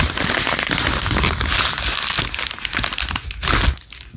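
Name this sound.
plastic bag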